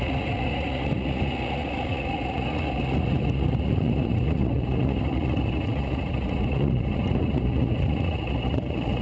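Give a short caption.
Motorcycle engine running under way, heard on board, with wind rush on the microphone; the engine note rises and falls as the throttle opens and closes.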